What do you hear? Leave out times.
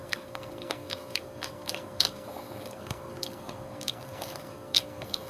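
Close-miked chewing and biting of french fries and fried chicken, with scattered sharp crunches and mouth clicks over a faint steady hum.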